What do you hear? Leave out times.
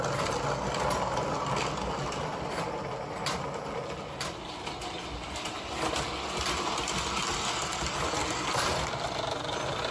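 Lionel 736 Berkshire toy steam locomotive running on three-rail track, a steady mechanical rattle of motor and wheels.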